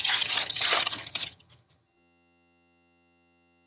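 Foil wrapper of a Topps Chrome Update baseball card pack being torn open and crinkled by hand, for about two seconds before it stops.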